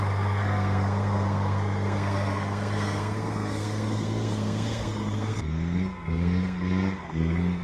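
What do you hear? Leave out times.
Off-road 4x4 engine running hard and steady under load on a steep dirt climb.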